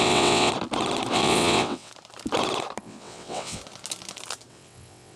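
Airsoft rifle firing two full-auto bursts, a rapid, even stream of shots with a short break about half a second in, stopping a little past halfway. Then only quieter rustling and a few faint clicks.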